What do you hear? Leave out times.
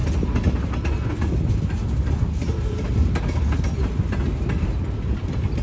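Freight train of tank cars and boxcars rolling past at close range: a steady low rumble of steel wheels on rail with frequent clicking and clacking from the wheels over the track.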